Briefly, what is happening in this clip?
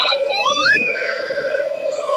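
Black grouse lek: many displaying males keep up a continuous bubbling, rolling chorus.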